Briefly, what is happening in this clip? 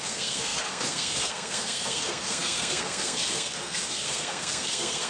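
Paper cup making machine running at its rated 80 cups a minute.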